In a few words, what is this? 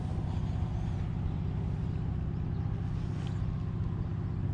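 motor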